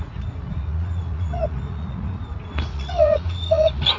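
A dog whining in a few short, high whimpers: one about one and a half seconds in, then two or three more near the end, over a steady low rumble.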